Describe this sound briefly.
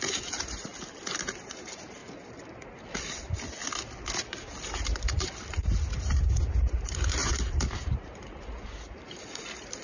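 Split softwood kindling being set down in a steel fire ring, with sharp knocks of wood on wood and on ash.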